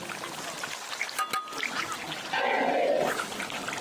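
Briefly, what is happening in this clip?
Thick, watery beef curry stirred in a large iron wok with a long wooden stick: sloshing and scraping.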